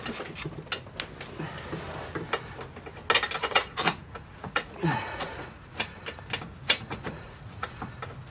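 Irregular metallic clicks and clinks of tools and bolts on the front anti-roll bar bush clamp as the clamp bolts are worked into their threads, with a quick run of clicks about three and a half seconds in.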